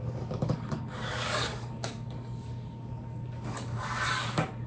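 Rotary cutter rolling through pant fabric along an acrylic ruler on a cutting mat: two stretches of cutting of about a second each, with a sharp click after each, as the blade or ruler knocks the mat.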